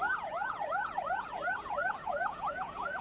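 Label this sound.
siren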